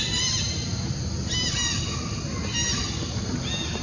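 Short, high-pitched animal calls, several in quick pairs, heard four times over a steady low background rumble.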